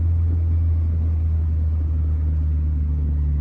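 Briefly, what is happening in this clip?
Honda Prelude's four-cylinder engine and road noise heard from inside the cabin while driving at a steady speed.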